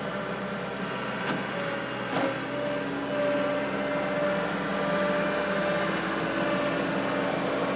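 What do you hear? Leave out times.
A 1980 Case 1845 Uni-loader skid steer's engine runs steadily while the machine works. A higher whine comes and goes several times over it, and a few sharp clanks ring out.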